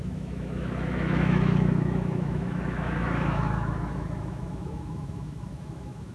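A motor vehicle passing on the road, its engine hum and tyre noise building to a peak about one and a half seconds in, then fading away over the next few seconds.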